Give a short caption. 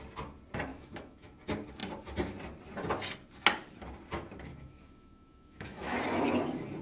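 Sections of a four-part aluminum kayak paddle being handled on a table: blades and shafts sliding and rubbing together, with scattered sharp clicks as the snap-buttons lock into place.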